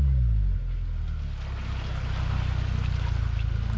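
Off-road 4x4 engine easing off from a rev, its pitch falling over the first second, then running steady at low revs with a rapid, even pulsing rumble.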